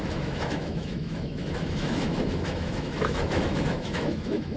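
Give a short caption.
Racing pigeons cooing.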